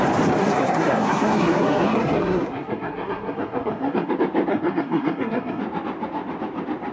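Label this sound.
steam locomotive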